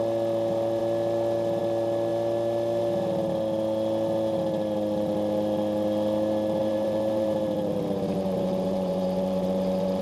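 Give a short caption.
North Wing Maverick 2 ultralight trike's rear-mounted engine and pusher propeller running steadily on the ground.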